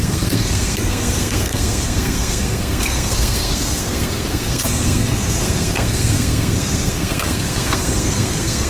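Steady low background hum with a few short, light clicks and taps scattered through it, from multimeter test probes and their leads being handled against a laptop motherboard.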